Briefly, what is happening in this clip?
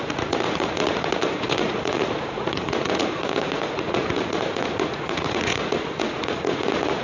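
Fireworks going off in quick succession.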